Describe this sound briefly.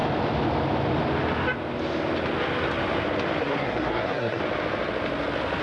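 City street traffic: running car engines with car horns tooting now and then.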